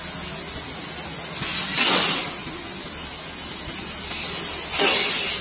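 Pressurised gas hissing out of a refrigerator's copper capillary tube as it is blown through to clean it: two sudden loud bursts about three seconds apart, each fading within a second, over a fainter steady hiss.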